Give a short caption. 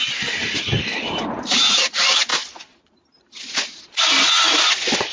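Kress cordless power tool cutting through overgrown shrub and hedge branches in repeated short bursts, each starting and stopping abruptly, with brief pauses between cuts.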